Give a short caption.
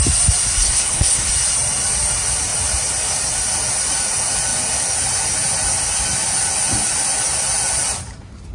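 Lego Technic electric motors, the golf buggy's ten L motors, whining steadily as they strain under heavy load through the drivetrain.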